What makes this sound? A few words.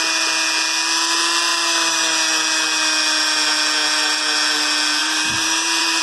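rotary tool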